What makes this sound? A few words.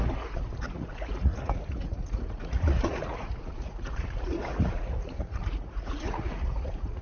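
wind and water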